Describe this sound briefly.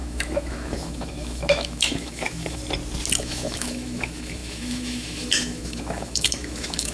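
Close-miked chewing and biting: toast crunching and soft canned pasta being eaten, with wet mouth sounds and scattered sharp clicks.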